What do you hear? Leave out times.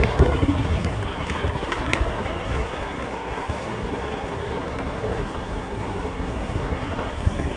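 Ride noise from a moving bicycle: steady wind rumble on the microphone with road noise.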